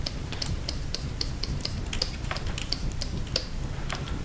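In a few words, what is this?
tablet pen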